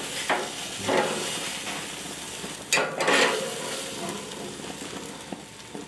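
Steaks sizzling on a gas grill's grates, a steady hiss that flares up louder about two and a half seconds in and again near the end as the steaks are turned with a metal spatula.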